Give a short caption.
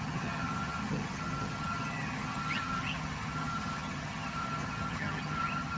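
A vehicle's reversing alarm beeping at an even pace, one steady pitch, over a low engine rumble, with a few short bird chirps.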